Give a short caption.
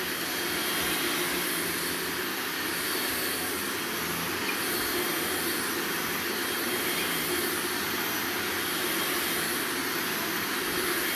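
Carpet-cleaning extraction machine running steadily with a constant hum.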